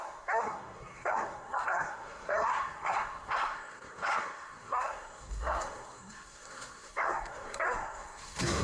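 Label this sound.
dog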